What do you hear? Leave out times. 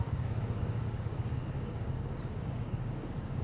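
Motor scooter riding in city traffic: a steady low engine and road rumble.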